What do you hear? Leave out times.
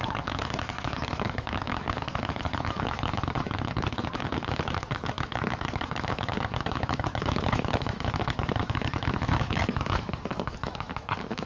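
Fireworks barrage.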